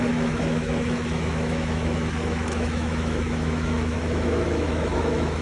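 A steady mechanical hum with a few held low tones, from a running motor, that does not change over the whole stretch.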